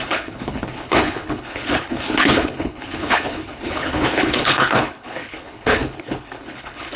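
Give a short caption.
A cardboard shipping box being opened by hand: packing tape ripped and flaps pulled apart, with sharp tearing and scraping noises at irregular intervals.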